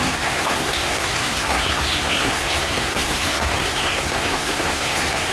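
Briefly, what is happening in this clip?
Steady rain falling on a wet concrete yard and into puddles, drops pattering on the water.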